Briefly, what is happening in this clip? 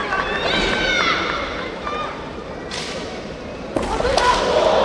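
Kendo fighters' drawn-out, bending kiai shouts.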